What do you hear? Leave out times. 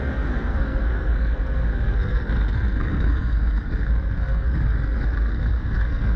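Car wash blower dryers running, a loud, steady rush of air with a low rumble, blasting the wet car and buffeting the microphone.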